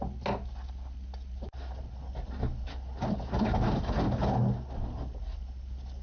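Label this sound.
angle grinder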